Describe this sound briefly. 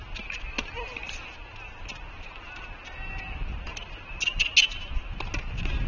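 Tennis rally on a hard court: a string of sharp ball strikes off the racquets and ball bounces.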